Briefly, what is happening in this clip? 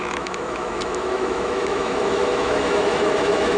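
Passenger train hauled by a Polish EP07 electric locomotive passing through a station.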